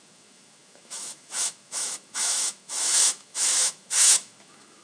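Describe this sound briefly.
Iwata Eclipse airbrush spraying paint in hissing bursts as the trigger is pressed and released.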